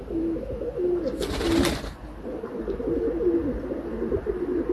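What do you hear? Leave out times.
Domestic pigeons cooing almost without a break, several birds' low rolling coos overlapping. A few brief rustling noises cut across them.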